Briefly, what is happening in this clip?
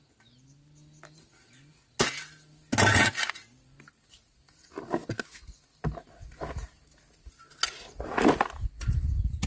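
Irregular crunching and scraping noises in short spells with quiet gaps between them.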